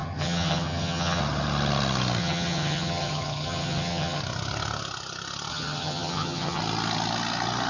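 Red Mahindra tractor's diesel engine revving up and down under heavy load, about three times, as it strains to pull a stuck tractor out of deep paddy mud. The sound cuts off just before the end.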